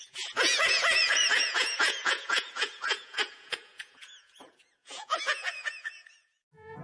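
High-pitched laughter in quick repeated bursts that trails off over a few seconds, then a second, shorter fit of laughter.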